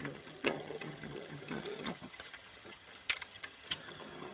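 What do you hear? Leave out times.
Light clicking and scraping of a small Phillips screwdriver turning metal screws into the plastic head of a Gopherhawk mole trap.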